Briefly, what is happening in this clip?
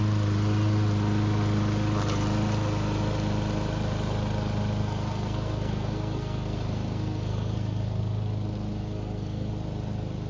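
1994 Lawn-Boy 10310 mower, repowered with a 6.5 hp Tecumseh LV195EA four-stroke engine, running steadily while mowing grass.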